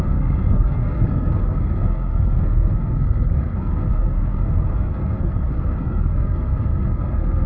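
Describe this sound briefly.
Car driving at highway speed: a steady low rumble of road and engine noise.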